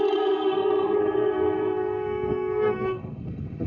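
Many conch shells blown together, holding one long, loud note that dies away about three seconds in as the players stop one after another.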